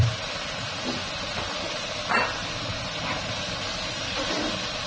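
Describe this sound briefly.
Instant noodles sizzling in a thick sauce in a speckled nonstick pan while a spatula stirs them. The spatula scrapes and knocks irregularly against the pan.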